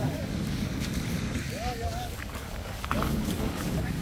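Wind rumbling on the microphone, with faint voices in the background.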